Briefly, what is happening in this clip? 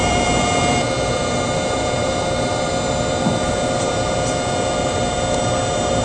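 Steady electrical hum with several high, even whine tones layered over it, from the onboard equipment of parked electric trains idling in a depot siding.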